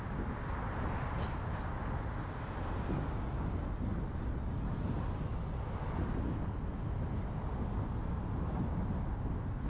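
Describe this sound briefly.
Steady road noise of a car driving in city traffic.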